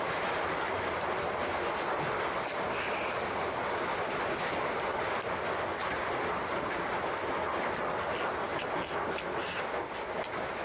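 Heavy rain pouring steadily, with scattered light clicks over it.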